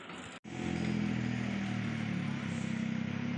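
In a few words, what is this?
vehicle engine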